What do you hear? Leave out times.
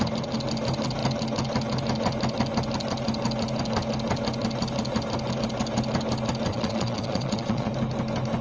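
Singer electric sewing machine straight-stitching through layered terry cloth and cotton.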